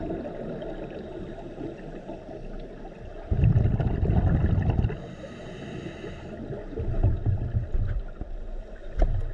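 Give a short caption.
Scuba diver's breathing heard underwater.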